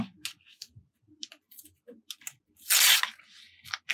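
Gridded backing paper being peeled off self-adhesive Filmoplast embroidery stabilizer: a few light paper clicks, then one short tearing rip about three seconds in.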